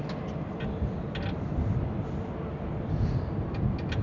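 Dockside ambience across the harbour: a steady low rumble with a faint steady hum, and a few short, sharp high ticks scattered through it.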